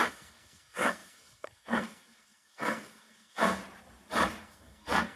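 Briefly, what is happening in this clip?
LMS Stanier Black Five 4-6-0 steam locomotive 44871 pulling away from near standstill.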